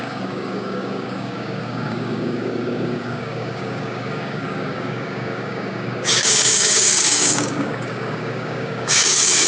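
Bathroom sink faucet running into a porcelain basin in two short bursts of about a second each, switched on and off about three seconds apart, over a faint steady room hum.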